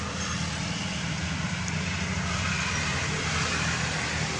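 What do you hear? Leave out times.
Motor vehicle passing.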